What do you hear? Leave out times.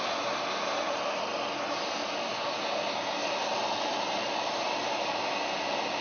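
Kitchen extractor hood fan running at full speed: a steady, loud rushing noise.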